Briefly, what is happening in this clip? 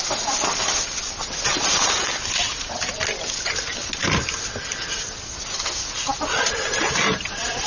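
A flock of hens clucking.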